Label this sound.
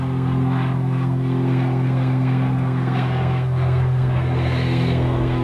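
engine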